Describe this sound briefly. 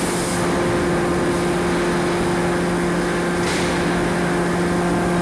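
Loud, steady forge-shop machinery noise: a constant low hum under a broad roar.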